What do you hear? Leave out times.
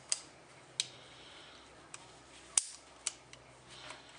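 Clicks of an HS single-action .22 revolver's action and cylinder being worked by hand.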